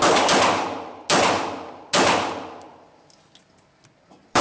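Five shots from a 9mm semi-automatic pistol fitted with a 16 lb recoil spring: two in quick succession, two more about a second apart, then a pause of over two seconds before the last. Each report rings on in the echo of an indoor range.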